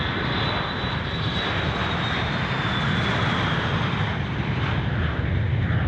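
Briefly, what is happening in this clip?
Dassault Falcon 7X's three Pratt & Whitney Canada PW307A turbofans at take-off power: a loud, steady jet roar with a high whine, as the trijet rolls, lifts off and climbs away.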